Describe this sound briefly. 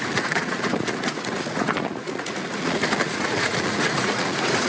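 Philadelphia Toboggan Company wooden roller coaster train running along its wooden track, its wheels rattling and clattering steadily.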